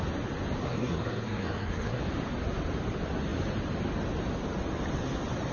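Turbulent river water rushing steadily, an even, unbroken noise.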